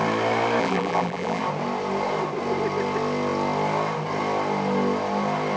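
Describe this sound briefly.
Small 50cc Redcat quad's engine revving as it is ridden, its note rising and falling with the throttle.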